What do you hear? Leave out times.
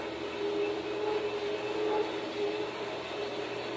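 Shop Fox W1715 metal-cutting bandsaw running, its blade cutting through a piece of metal with a loud, steady hum whose pitch wavers slightly.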